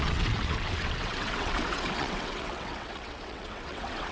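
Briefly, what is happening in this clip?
Fast river current rushing past a rocky bank.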